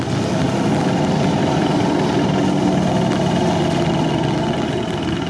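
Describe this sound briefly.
Off-road 4x4 engines running steadily under load while a stuck vehicle on large mud tyres is towed out of a muddy rut on a strap.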